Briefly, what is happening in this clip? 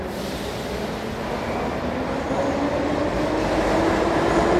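Moscow metro train at a station platform.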